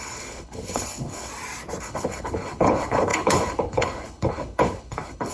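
Hands rubbing and smoothing wood-grain contact paper flat onto a tree collar: a faint, uneven series of rubbing strokes, louder about two and a half to three and a half seconds in.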